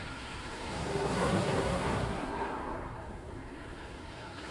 Soundscapes > Nature
Beach ambience recorded in Calanque Saint Barthélémy, Saint-Raphaël, France Small/tiny waves crashing on the beach's peebles. Some traffic from the road. Recorded with a tascam DR40.